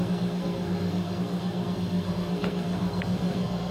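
Steady low hum in the room, with a faint click or two near the end.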